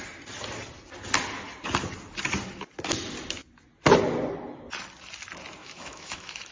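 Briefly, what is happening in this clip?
Irregular handling noises of wet paint work.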